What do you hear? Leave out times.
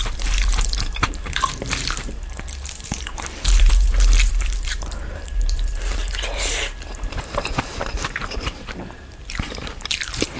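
Close-miked eating sounds: wet chewing and mouth clicks from mouthfuls of rice and dal, mixed with the squelch of a bare hand working rice into dal on a steel plate. A few dull low thuds stand out now and then.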